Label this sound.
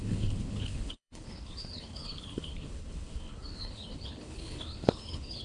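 bird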